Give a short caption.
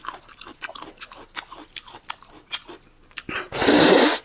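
Close-up eating sounds: steady chewing with many short, crisp mouth clicks and smacks.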